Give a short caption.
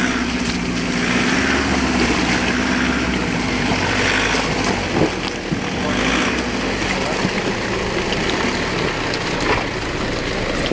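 Nissan four-wheel-drive wagon's engine working under load as it climbs through a deep, muddy rut.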